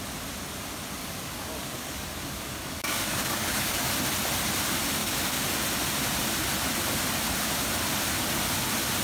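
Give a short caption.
Rushing water from a stream.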